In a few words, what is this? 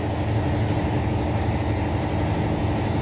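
machine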